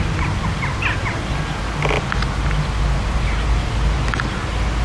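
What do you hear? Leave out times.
Outdoor ambience: birds calling now and then over a steady low rumble.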